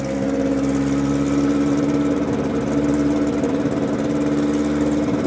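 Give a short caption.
Ferguson P99 racing car's four-cylinder Coventry Climax engine running at low, steady speed close alongside.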